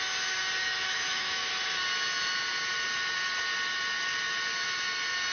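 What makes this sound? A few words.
gyroscope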